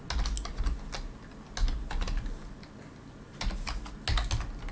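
Computer keyboard being typed on: three short runs of key clicks with pauses between, as a command is entered letter by letter.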